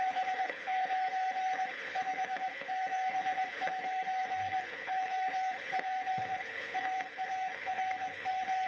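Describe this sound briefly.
Incoming Morse code (CW) from a shortwave receiver's speaker: one steady-pitched tone keyed in dots and dashes over constant band hiss. The distant station is sending a 579 signal report, his name and his location.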